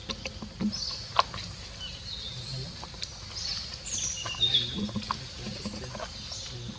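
Scattered light clicks and crinkles from a paper milk carton and its wrapper handled by an infant macaque, with a few short high chirps about halfway through.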